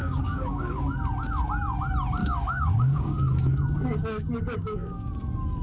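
Police car sirens, a fast yelp of about four rises and falls a second over a slower falling wail. The yelp stops about two and a half seconds in and the slow wail carries on alone. Under it the patrol car's engine and road noise rumble steadily, the engine revving up about two and a half seconds in.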